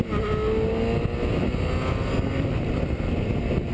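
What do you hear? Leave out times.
Motorcycle engine heard from a camera mounted on the bike, over steady wind noise.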